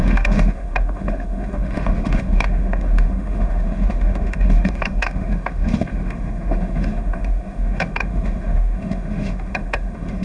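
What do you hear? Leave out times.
Mountain bike riding over a gravel forest trail, heard from a camera carried along on the ride: a steady rumble of tyres on gravel and wind on the microphone, with frequent sharp clicks and rattles from bumps.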